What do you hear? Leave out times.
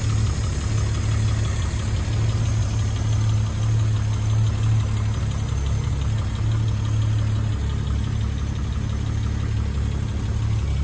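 1967 Triumph Vitesse 2-litre straight-six running steadily at idle, freshly rebuilt, on refurbished carburettors that are not yet tuned or balanced.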